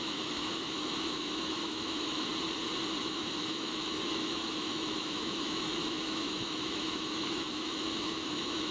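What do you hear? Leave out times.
Cafemasy hot-air coffee roaster running: its fan blows a steady rush of hot air that churns the beans in the glass chamber during the early drying stage of the roast.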